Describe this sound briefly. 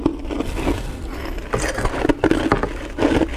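Ice being bitten and chewed, a quick run of crisp, irregular crunches one after another.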